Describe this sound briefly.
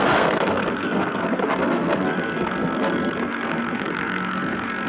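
Small four-stroke pit bike engine running as the bike rides past, its pitch drifting up and down with the throttle.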